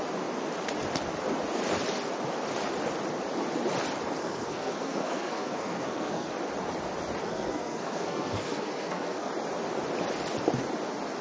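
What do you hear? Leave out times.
Steady rushing of the Virgin River's flowing water.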